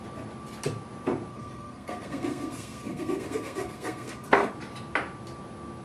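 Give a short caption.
Hand chisel paring and scraping the braces of a guitar back in short strokes: scattered scrapes and small clicks of steel on wood.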